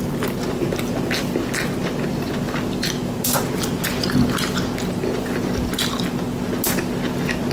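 A person eating with her fingers: faint chewing and lip-smacking, with scattered short, irregular clicks and smacks of the mouth.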